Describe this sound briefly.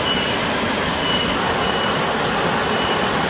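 Waterfall and a small cascade pouring into a rock pool: a steady rush of falling water, with thin high tones coming and going above it.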